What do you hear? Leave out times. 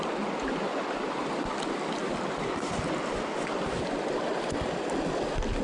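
Shallow river running over a riffle: a steady rush of flowing water, with a few faint clicks scattered through it.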